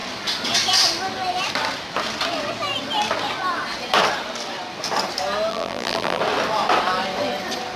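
Steady chatter of children's voices, with a sharp knock about three and a half seconds in and a few lighter knocks, from a young orangutan handling a white plastic chair on a tiled floor.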